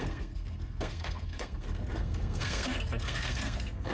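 Clattering of scrap and debris being shifted and stepped on in a rubble pile: a few sharp knocks about half a second in, then rattling, scraping bursts near the end.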